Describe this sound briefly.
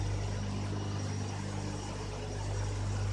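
Steam turbine-generator sets running in a power station's turbine hall: a steady low hum made of several pitches, growing louder and softer by turns.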